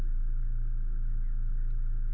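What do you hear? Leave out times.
Off-road 4x4's diesel engine idling steadily and loud.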